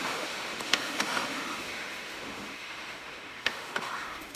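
Wooden spoon stirring rice and vegetables in chicken broth in a pot, with a soft sizzling hiss that slowly fades and a few light knocks of the spoon against the pot.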